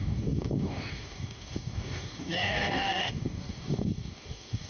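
A sheep bleats once, a wavering call lasting under a second about halfway through. Low thuds and rustling come before and after it.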